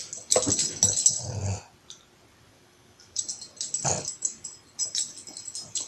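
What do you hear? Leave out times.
Boston Terrier making growly play noises in short irregular bursts while mouthing and tugging at a ball held in a person's hand.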